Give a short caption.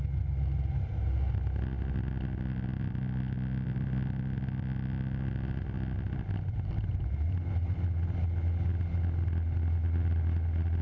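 A car's engine running hard at track speed, picked up by a low-mounted onboard camera along with wind and tyre noise.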